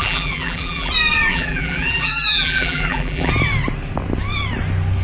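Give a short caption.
Several newborn kittens meowing: short cries that rise and fall in pitch.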